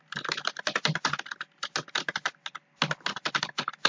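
A computer keyboard being typed on fast. One click comes at the very start, then rapid keystrokes follow in three runs with short pauses between them.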